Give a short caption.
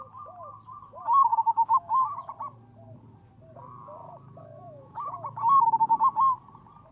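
Zebra dove (perkutut) cooing.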